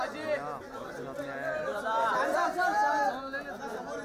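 Chatter of several voices talking over one another.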